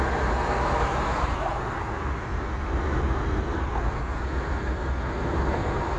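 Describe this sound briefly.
Steady road and tyre noise inside a car moving at highway speed.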